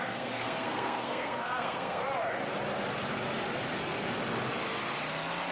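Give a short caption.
Engines of demolition-derby-style cars and pickups racing around a figure-8 track, a steady loud din.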